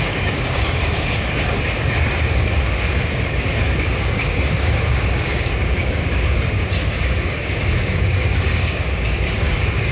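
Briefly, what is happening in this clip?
Freight wagons (empty log bogies and container flats) rolling steadily past, a continuous rumble with the clickety-clack of wheels over rail joints.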